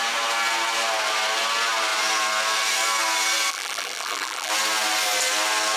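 A power tool doing body work on an aircraft fuselage, running steadily and loudly with a pitched buzz over a broad hiss.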